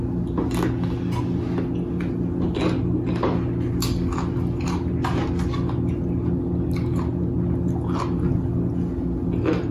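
A person chewing and biting food close to the microphone: irregular short mouth clicks and smacks. A steady low hum runs underneath.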